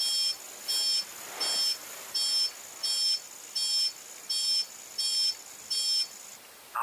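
Computer beeping repeatedly as an access-denied alert, a short high-pitched beep about every 0.6 seconds. The beeps stop shortly before the end, where a louder warbling sound begins.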